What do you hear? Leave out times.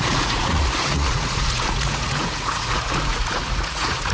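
People jumping into lake water.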